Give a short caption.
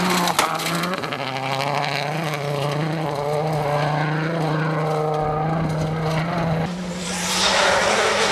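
Suzuki SX4 WRC rally car's turbocharged four-cylinder engine running hard, its pitch rising and falling with repeated revving and gear changes.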